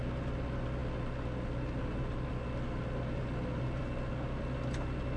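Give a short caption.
Massey Ferguson 5445 tractor's 4.4-litre Perkins common-rail diesel running steadily.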